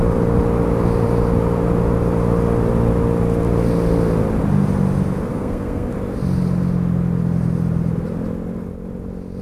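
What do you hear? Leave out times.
Baotian BT50QT-9D scooter's 50cc four-stroke 139QMB engine with a DB Killer exhaust, running steadily at high revs under way with wind on the helmet microphone.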